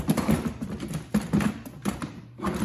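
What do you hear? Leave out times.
Cordless power tools and hand tools knocking and clattering against each other and the hard plastic walls of a Milwaukee Packout toolbox as they are packed into it: an irregular run of knocks, several of them sharp and loud.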